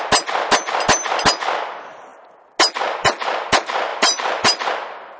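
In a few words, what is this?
pistol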